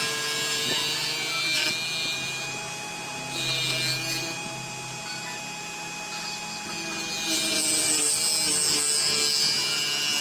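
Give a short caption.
A 775 DC motor spins a homemade mini lathe with a steady whine that wavers slightly, while the cutting tool, fed in by hand-turned cross-slide wheels, scrapes the turning workpiece.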